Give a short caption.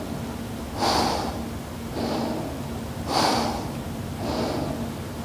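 A woman breathing slowly and deeply while holding a yoga balance pose, about three full in-and-out breaths.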